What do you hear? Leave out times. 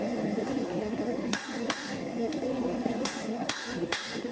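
Hand hammer striking red-hot steel bar stock on an anvil during hand forging.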